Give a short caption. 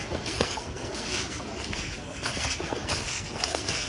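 Footsteps through dry fallen leaves and twigs on a woodland path: a steady walking pace of leaf rustle and crackle.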